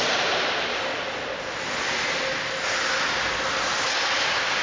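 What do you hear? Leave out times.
Ice hockey practice on a rink: a steady loud hiss of skates scraping and carving the ice, with occasional knocks of sticks and puck.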